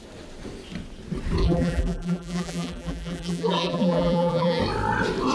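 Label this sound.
pig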